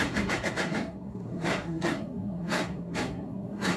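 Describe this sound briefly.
A sponge full of dish-soap foam squeezed by hand, giving a series of short wet squelches.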